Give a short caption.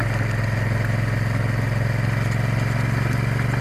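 Honda Varadero XL1000's V-twin engine running under way.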